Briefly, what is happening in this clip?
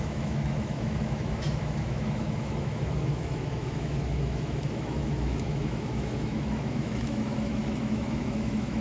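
Steady low rumble and hiss of a flame-fired charbroiler under chicken breasts on its grates.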